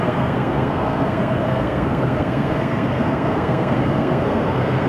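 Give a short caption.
Jet airliner engines running, a steady noise with a faint steady tone in it and no change in level.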